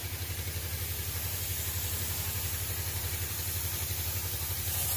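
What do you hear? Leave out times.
A workshop air compressor for spray finishing, running with a steady hum.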